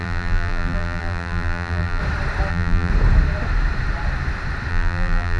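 Passenger train running, a steady low rumble heard from inside the carriage.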